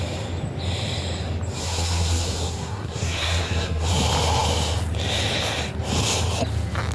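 A person breathing in and out close to the microphone while walking, each breath about a second long, over a steady low rumble.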